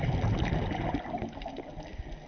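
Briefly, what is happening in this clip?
Scuba diver's regulator exhaust bubbles heard underwater.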